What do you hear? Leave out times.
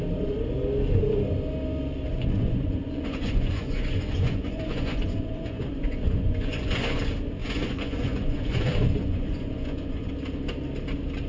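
Volvo 140BL tracked excavator heard from inside its cab: the diesel engine runs steadily with a hydraulic whine that comes and goes.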